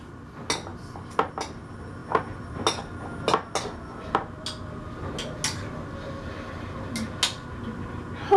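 Kitchen dishes and utensils clattering as plates and cutlery are handled at a counter: irregular sharp knocks and clicks, a few a second. Near the end a short, loud burst of a voice cuts in.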